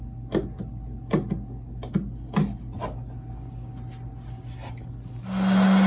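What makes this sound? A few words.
orbital sander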